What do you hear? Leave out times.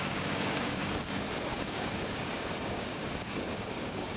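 Deutz-Fahr Agrotron TTV 620 tractor running steadily under load as it pulls a Rossetto Air Disc cultivator through the soil.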